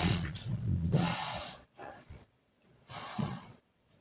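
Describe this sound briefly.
A person breathing heavily.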